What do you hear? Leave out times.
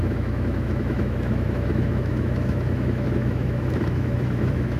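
Steady engine hum and road noise heard from inside a moving vehicle cruising at speed.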